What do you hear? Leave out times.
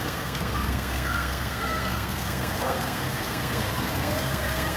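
Steady rain falling on a flooded street, an even hiss with no break.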